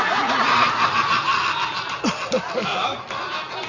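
Theatre audience laughing, many voices at once, loudest in the first two seconds and dying down towards the end.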